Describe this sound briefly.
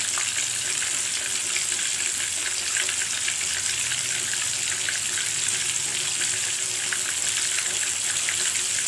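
Flour-coated fish fillets frying in a pan of hot oil: a steady, dense sizzle full of fine crackles.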